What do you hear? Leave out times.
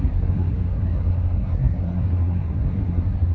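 Steady low rumble of a car driving along a road: tyre and engine noise heard from inside the cabin, with no change in pace.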